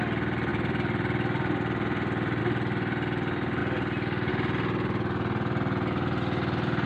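Engine of a motorized outrigger boat (bangka) running steadily while under way, an even, fast chugging.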